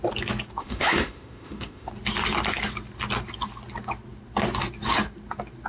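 A small fabric pouch on a portable solar panel charger being opened and rummaged through by hand: irregular rustles, crinkles and scrapes, with a sharper scrape about a second in and a longer rustle in the middle.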